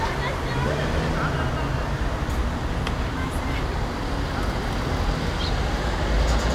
Osaka, near Tennōji Elementary School - basball practice
baseball practice game and harsh pulse of a five line street